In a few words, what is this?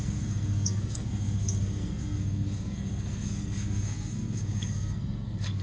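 drill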